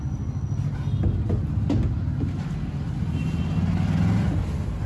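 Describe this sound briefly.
Plastic bag rustling and a few sharp knocks as a small boxed desktop aquarium is lifted out and unwrapped.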